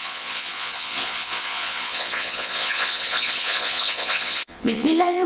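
Hot oil sizzling steadily as food deep-fries in a pan, cutting off suddenly near the end, where a woman's voice begins.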